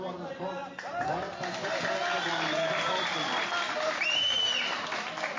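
Arena crowd cheering and applauding with many voices shouting at once, building from about half a second in. One shrill high note stands out near the end.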